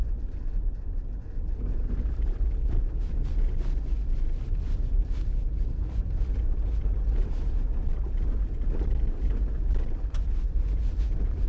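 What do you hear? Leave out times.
Steady low road rumble from a moving vehicle, with wind buffeting the microphone throughout.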